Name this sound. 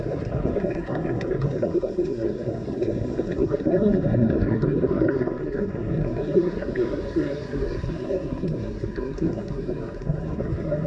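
scuba bubbles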